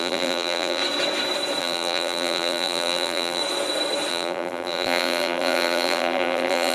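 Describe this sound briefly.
Homemade mini lathe turning a small brass rod while a hand-held chisel cuts it: a steady high whine over a scraping cut, breaking off briefly again and again as the cut pauses.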